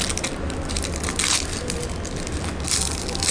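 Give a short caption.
2023-24 Donruss Basketball hobby packs being torn open and their foil wrappers crinkled, in several short rips and rustles.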